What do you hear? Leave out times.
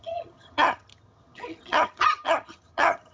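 Small dogs barking during rough play: about six short, sharp barks.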